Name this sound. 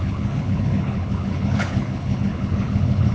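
car engine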